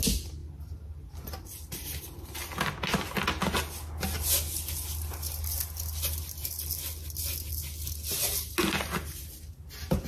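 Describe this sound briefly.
Salt and seasoning shaken from canisters onto raw sliced beef in a pot, making rustling, pattering stretches.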